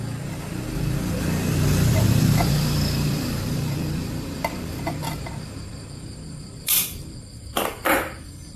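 Small metal pliers working a thin wire to bend a hook tip: a low rumble of handling, a few faint clicks, then three sharp metallic clicks near the end, the last the loudest.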